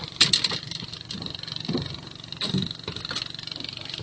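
Steady noise of a small boat on the open sea, with a few sharp knocks and clicks from the boat and fishing gear.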